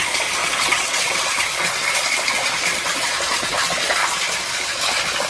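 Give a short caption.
A stream of water pouring steadily into a shallow inflatable pool, splashing on the water surface.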